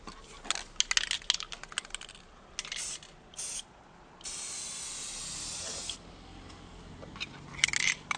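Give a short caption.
Knocks, clinks and scrapes of things being rummaged through and moved about.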